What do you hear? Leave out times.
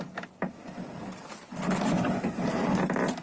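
Hand-cranked chain link fence machine being turned. The steel wire scrapes and rattles as it is wound through the slotted cylinder into a spiral.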